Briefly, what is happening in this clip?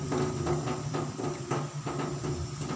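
Water from a kitchen faucet running and splashing into a stainless steel sink as hands are lathered and rinsed under it. It is steady.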